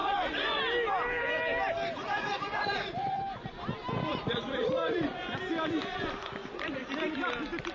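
Footballers shouting and calling to one another during play, several raised voices overlapping.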